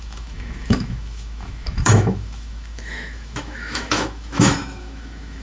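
A few light knocks and clicks of things being handled on a kitchen counter, spread out over several seconds; the loudest comes near the end.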